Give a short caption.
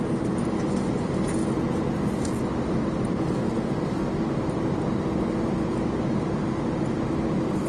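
Cabin noise inside an Airbus A319 taxiing: a steady engine drone with one held tone over it, even in level throughout.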